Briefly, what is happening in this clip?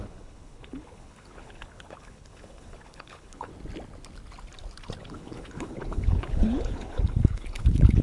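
Creek water splashing and sloshing as a hooked brook trout is brought in and netted at the water's edge.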